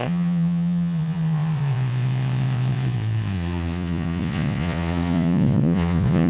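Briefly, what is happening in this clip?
Peugeot 206 RC rally car's 2.0-litre four-cylinder engine revving hard on gravel. Its pitch climbs and drops repeatedly as it goes through the gears and lifts off, and the sound jumps abruptly a few times between passes.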